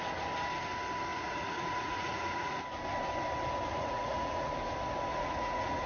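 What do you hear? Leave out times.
Handheld hair dryer blowing steadily on a dog's wet fur, a steady whine over the rush of air.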